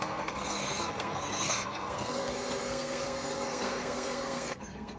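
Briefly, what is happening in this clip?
Wood lathe running as it spins a wooden dhol shell that is being shaped, a steady machine noise.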